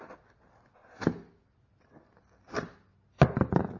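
Cardboard box being cut and torn open by hand: three short ripping bursts, the last and loudest a ragged run of rips near the end.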